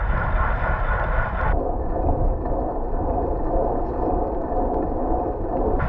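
Wind buffeting a bicycle-mounted action camera's microphone at racing speed, a steady rumbling rush with the hum of tyres and drivetrain beneath it. The sound turns muffled, losing its hiss, for about four seconds in the middle.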